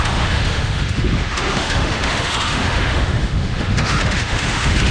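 Wind buffeting the microphone, a steady low rumbling noise, over water splashing in a slot cut through the ice as a wooden-handled pole is worked in it.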